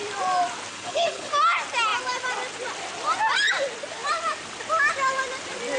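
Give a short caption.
Steady rush of river water running over a weir.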